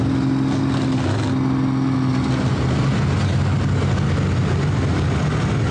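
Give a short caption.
Big engines of lifted mud trucks revving hard while pushing through a mud pit. Revs climb and fall again and again.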